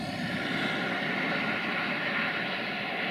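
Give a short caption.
Distant freight train hauled by a 060-DA (LDE2100) diesel locomotive, its Sulzer engine giving a steady drone with the wagons rolling on the rails.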